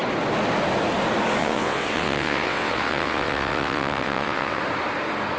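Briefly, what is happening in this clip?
Street ambience in a shopping arcade.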